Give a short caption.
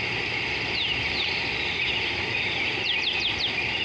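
Evening wildlife chorus: a dense, steady high chirring and chirping from many small animals.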